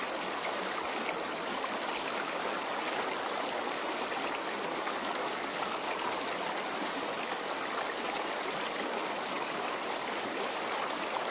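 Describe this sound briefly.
Steady rushing noise of running water, even and unchanging.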